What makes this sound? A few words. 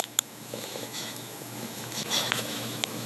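dog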